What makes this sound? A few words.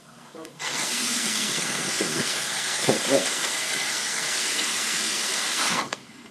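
water tap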